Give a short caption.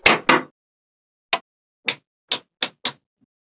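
Small gold magnetic balls clicking and snapping together as pieces of magnet-ball sheet are pressed and joined.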